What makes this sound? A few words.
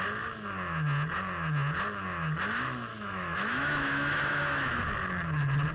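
race car engine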